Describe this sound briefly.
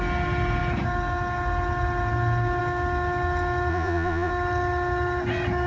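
OX CNC gantry's stepper motors driving the pen plotter as it draws hatch lines. A steady whine of several tones shifts with each move.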